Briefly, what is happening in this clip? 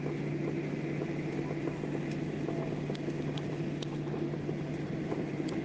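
Steady cabin noise of a Boeing 737-800 taxiing on the ground: its twin CFM56 turbofan engines running at low thrust, a constant drone with a faint steady whine above it, the level holding even throughout. A few faint clicks from the cabin are scattered through it.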